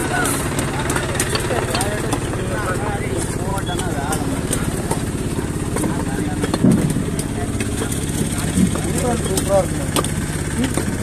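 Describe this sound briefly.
Curved chopper knife cutting through a seer fish (king mackerel) on a wooden log block, with a few sharp chops.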